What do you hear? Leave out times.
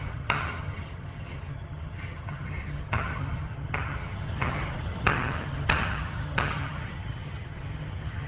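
Chalk scratching on a chalkboard: about a dozen short, scraping drawing strokes, heard over a steady low hum.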